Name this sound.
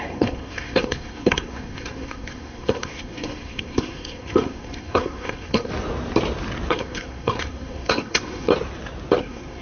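wood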